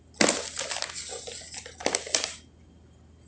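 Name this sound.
plastic bag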